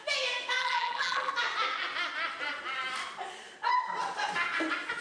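Children's voices laughing and chattering over one another, with a sudden louder cry about four seconds in.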